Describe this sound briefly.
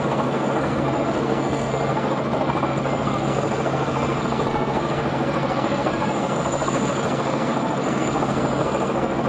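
Jet airliner engines idling as a Boeing 777-300ER taxis: a loud, steady drone with a constant high whine above it.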